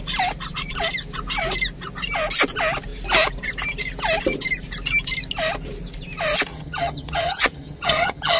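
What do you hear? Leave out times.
Grey francolin chicks peeping continuously.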